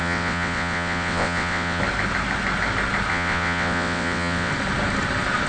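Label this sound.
milling machine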